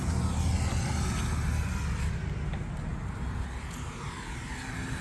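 Road noise of a car on the move: a low rumble of tyres with a hiss above it that swells and fades, growing gradually quieter.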